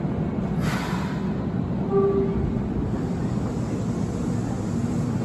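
Kyoto Municipal Subway train pulling out of an underground station: a short hiss of air about a second in, a brief tone a second later, then the motors' whine and hiss rising as the train gets under way.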